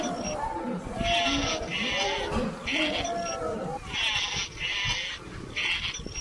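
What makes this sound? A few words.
lion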